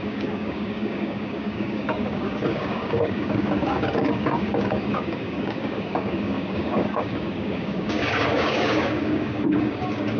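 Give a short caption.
A plastic dipper scooping and stirring soy milk in a stone vat.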